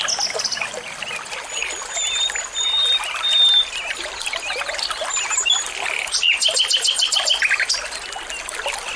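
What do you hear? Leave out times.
Small songbirds calling in quick groups of sharp chirps.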